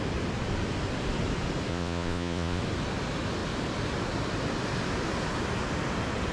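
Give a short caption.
Steady rush of ocean surf breaking on the beach, mixed with wind buffeting the microphone.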